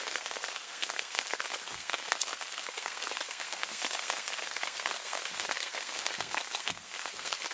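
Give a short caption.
Steady rain falling, a dense hiss with many separate drops ticking through it.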